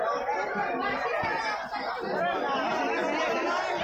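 Crowd chatter: many passengers talking over one another at once, a steady babble of voices.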